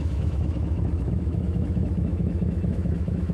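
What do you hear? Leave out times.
S&S 131 cubic-inch stroker V-twin with 625 cams, in a 2003 Harley-Davidson Road Glide, idling.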